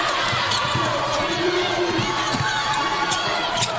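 Steady arena crowd murmur from a basketball broadcast, with a basketball being dribbled on the hardwood court.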